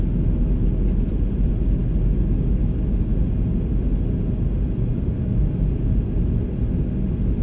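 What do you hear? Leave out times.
Inside the cabin of a jet airliner in descent.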